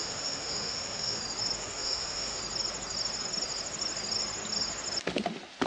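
Crickets chirping in a steady chorus: an even high trill with a second pulsing chirp about twice a second. It cuts off suddenly about four and a half seconds in, and a few footsteps knock on a wooden boardwalk.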